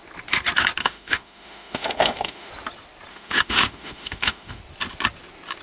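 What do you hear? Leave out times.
12-gauge shotgun shells being pushed into a Molot Vepr-12's polymer box magazine: irregular clusters of sharp clicks and clacks as the brass shell bases scrape and snap past the magazine lips. The loading is stiff, with each shell's rim catching in the extractor groove of the shell below.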